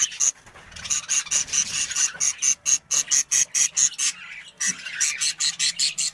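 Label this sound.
budgerigar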